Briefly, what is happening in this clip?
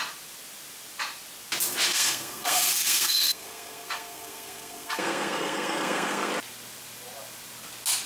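A string of short, separate kitchen sounds, opening with a faint trickle of hot water from a gooseneck kettle into a pour-over coffee filter.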